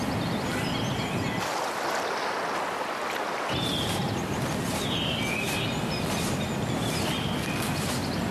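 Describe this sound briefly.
Outdoor ambience.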